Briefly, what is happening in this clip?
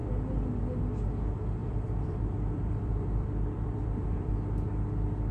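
Tour boat's motor running steadily under way, a low, even drone with a constant hum, heard from on board.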